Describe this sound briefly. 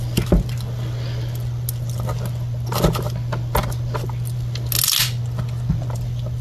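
Handling of a plastic-wrapped block of cheese wax.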